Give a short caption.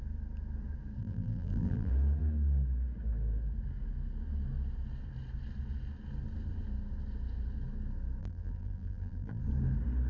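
Honda Civic's four-cylinder engine heard from inside the cabin.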